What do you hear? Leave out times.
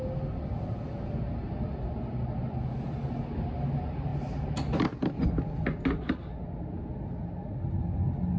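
Inside the cabin of an N700S Shinkansen pulling away from a platform: a steady low rumble that builds slowly, with a faint rising motor whine.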